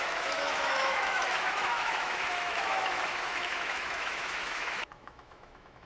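Spectators clapping and cheering after a point is won at a table tennis match, with shouting voices over the applause. It stops abruptly about four and a half seconds in, leaving only faint taps.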